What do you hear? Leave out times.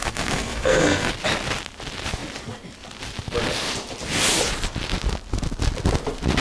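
Close, continuous crackling and rustling, with a few short breathy hisses.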